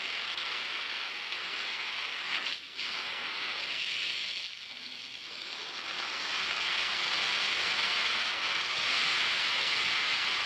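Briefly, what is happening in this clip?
Oxy-acetylene torch being lit and adjusted.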